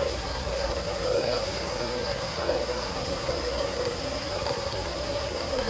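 Night insects chirping in a steady, high-pitched chorus, over a lower droning tone that swells and fades and a faint low rumble.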